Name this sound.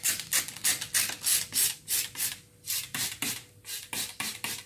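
spray bottle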